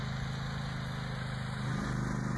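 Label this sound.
garden tractor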